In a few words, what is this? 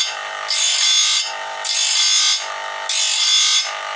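bench grinder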